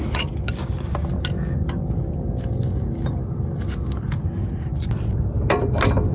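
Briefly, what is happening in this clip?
Metal clinks and scrapes as a screwdriver pries the worn brake pads out of a Mercedes W124's brake caliper, with a few sharp clicks.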